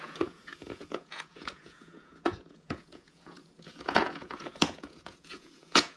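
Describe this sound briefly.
Cardboard packaging insert crinkling and scraping as a hard rubber-plastic cable grommet is pried out of it by hand.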